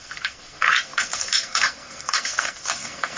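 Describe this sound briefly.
A flathead screwdriver prying and pushing at the hard plastic retaining clips of a vintage G.I. Joe Snow Cat toy's missile launcher mount, which do not yet come free: irregular clicks, scrapes and creaks of plastic.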